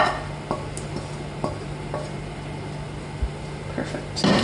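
Wooden spoon knocking against a frying pan held over a cooking pot: a few light clacks, then one loud sharp clack near the end.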